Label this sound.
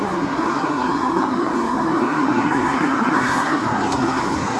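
birds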